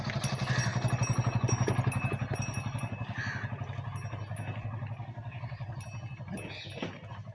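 An engine running steadily with a fast, even pulse. It grows louder about one and a half seconds in, then slowly fades.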